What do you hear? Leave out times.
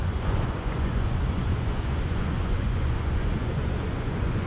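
Steady rush of ocean surf breaking along a sandy beach, with wind buffeting the microphone in a low rumble.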